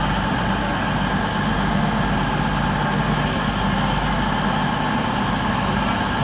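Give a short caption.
CrossCountry Class 220/221 Voyager diesel multiple unit standing with its underfloor diesel engines idling: a steady low drone with constant higher tones over it.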